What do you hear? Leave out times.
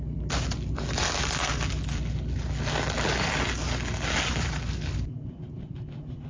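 Plastic cling film crinkling and rustling in irregular bursts as it is pulled tight and wrapped around a sandwich.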